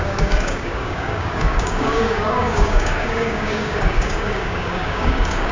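Computer mouse button clicked about once a second, faint quick clicks, each a press and release, as a web page's 'Again' button is pressed repeatedly, over a low room hum.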